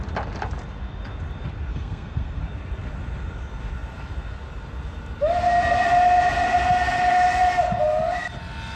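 Steam locomotive whistle blowing one long blast of about three seconds, starting about five seconds in with a short upward slide and dipping as it ends. It sounds over the low rumble and a few clanks of a moving train.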